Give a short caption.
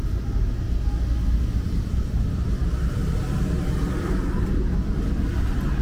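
Steady low rumble of city street ambience with traffic.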